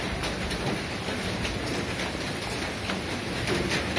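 Dogs and kittens eating dry food off a concrete floor: scattered faint crunches and clicks over a steady background hiss.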